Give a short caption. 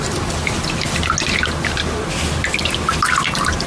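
Browned butter dripping through a paper-lined fine-mesh sieve into a glass bowl.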